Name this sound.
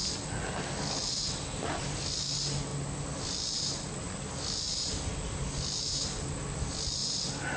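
insects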